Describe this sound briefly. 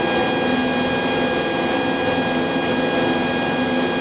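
Steady drone of a Cessna 172's piston engine and propeller in flight, heard from inside the cabin as a constant hum.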